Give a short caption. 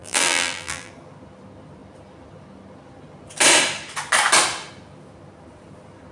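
Hand staple gun snapping as it fires staples into a divan bed base: one sharp snap.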